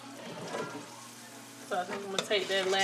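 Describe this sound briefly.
A steady frying sizzle from the stovetop.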